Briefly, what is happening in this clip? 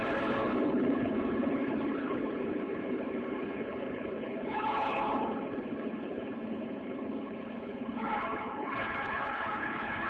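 Norfolk Southern diesel freight locomotives' multi-chime air horn sounds for the grade crossing in a series of blasts: a faint short one, two long ones, another long one, a short one, and a final long one.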